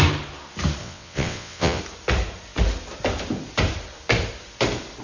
Walking up wooden stairs in cement hallway
walking up a wooden staircase with turns in a concrete stairwell Recorded with iPhone 12
footsteps, stairs, steps, walk, walking